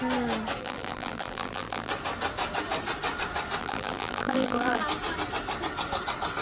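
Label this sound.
engine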